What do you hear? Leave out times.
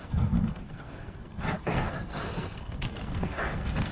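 Mountain bike ridden at race speed down a rough downhill trail.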